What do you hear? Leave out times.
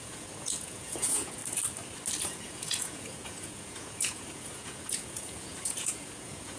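Close-miked eating sounds: mouth-chewing and a bare hand squishing and mixing rice on a metal plate, heard as faint, irregular wet clicks and crackles.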